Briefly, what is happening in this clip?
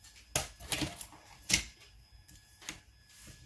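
Scattered clicks, taps and snaps of a Nokia N93 phone's casing being handled and opened by hand, at irregular intervals, with a few sharper clicks standing out.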